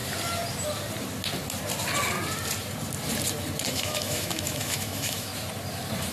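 Wrapper of a Joker 2 chew lollipop being handled by fingers, crinkling, with a few sharp clicks, the loudest about one and a half seconds in.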